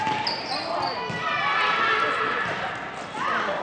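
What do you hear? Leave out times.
Volleyball game in a large gym: volleyballs smacked and bouncing on the court floor.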